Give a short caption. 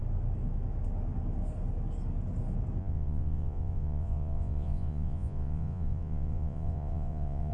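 Inside a MAN Lion's City Ü city bus under way: a steady low rumble of engine and road noise.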